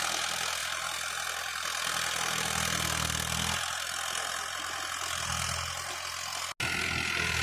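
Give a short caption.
Mahindra Arjun 555 DI Ultra-1 tractor's diesel engine running under load while pulling a cultivator through wet soil, held at about 1600 rpm.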